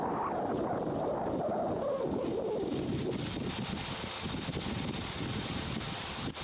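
Steady churning noise of sand and gravel processing machinery running, with wind on the microphone. About three seconds in, the sound turns thinner and more hissy.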